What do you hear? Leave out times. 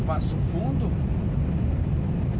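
Steady low rumble of a heavy truck's engine and tyres, heard from inside the cab while cruising on a highway.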